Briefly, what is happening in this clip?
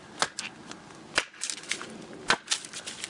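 Hand-forged carving axe chopping a wooden spoon blank held on a chopping block.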